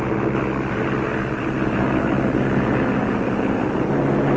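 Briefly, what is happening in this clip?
Propeller aircraft engine droning steadily, with a slight waver in level.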